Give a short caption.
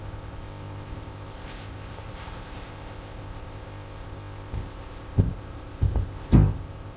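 Steady electrical mains hum with many overtones.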